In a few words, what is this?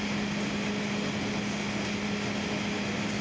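factory machinery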